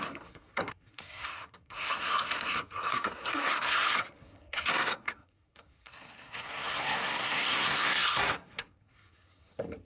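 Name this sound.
cordless drill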